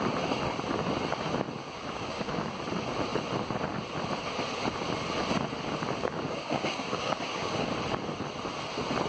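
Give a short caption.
Two passenger trains passing each other at speed on adjacent tracks: a steady rush of steel wheels on rail with dense rattling clatter, and wind buffeting the microphone at an open coach door.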